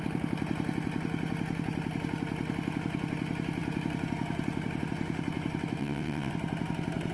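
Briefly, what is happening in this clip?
Kubota RT120 walking tractor's single-cylinder diesel engine running steadily with a fast, even beat while its cage wheels work through deep paddy mud.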